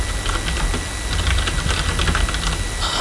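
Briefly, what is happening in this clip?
Computer keyboard typing: a run of quick, irregular keystrokes as a line of text is typed.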